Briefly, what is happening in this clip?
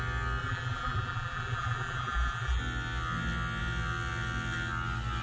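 Electric dog grooming clippers fitted with a #15 blade, running with a steady buzzing hum while they trim the hair at the corners of a puppy's eyes.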